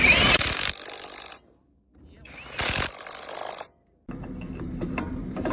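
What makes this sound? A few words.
impact wrench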